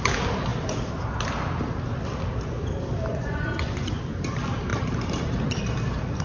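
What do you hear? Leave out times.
Badminton rally.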